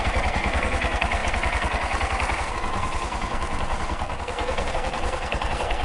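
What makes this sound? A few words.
motorcycle engine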